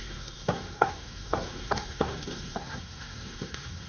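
Wooden spatula stirring a tadka of garlic, dried red chillies, cumin and asafoetida in hot mustard oil in a kadhai. A quick run of scrapes and taps against the pan, about three a second, over a light sizzle of frying.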